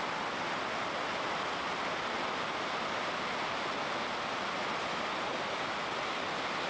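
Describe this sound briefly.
Iguazu Falls at the Devil's Throat: a massive volume of water plunging over the brink, heard as a loud, steady, unbroken rush.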